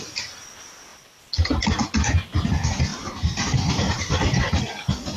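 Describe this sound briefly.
Typing on a computer keyboard: quick, irregular key clicks in two bursts.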